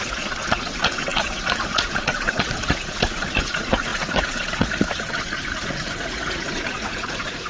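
Small pick hammer striking a clay and shale bank, about three sharp chipping strikes a second that stop about five seconds in, with a stream trickling behind.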